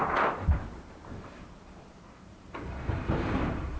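Cedar plywood folding platform being handled and swung down: wooden rubbing with a short knock just under a second in, a quiet pause, then a rising scraping noise near the end as the panel comes down.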